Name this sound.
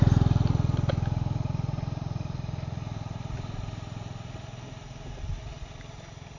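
motor vehicle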